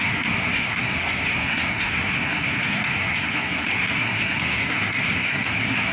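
Tractor engine running steadily under load as its front-mounted reaper cuts wheat, over a constant higher hiss with frequent short ticks.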